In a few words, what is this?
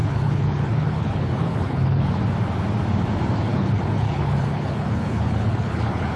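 train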